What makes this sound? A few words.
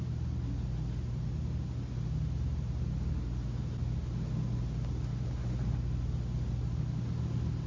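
cricket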